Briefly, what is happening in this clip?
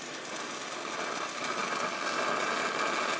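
Stick (SMAW) welding arc from a 1/8-inch E6010 electrode at about 80 amps, running a root pass on 6-inch schedule 40 steel pipe.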